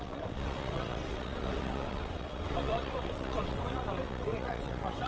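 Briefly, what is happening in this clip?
Busy street ambience: many people talking.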